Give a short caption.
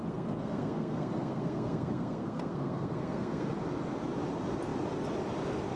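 Cabin noise of an Airbus A300B4-600 in flight: a steady roar of engines and airflow heard inside the passenger cabin.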